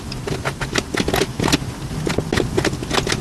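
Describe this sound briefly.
Chef's knife tapping and clicking on a plastic cutting board in irregular strokes as raw cuttlefish is chopped.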